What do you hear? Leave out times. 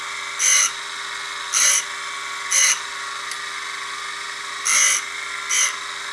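AR5 tool and cutter grinder running steadily while a 7/16-inch twist drill in a conical grinding jig is swung against the wheel.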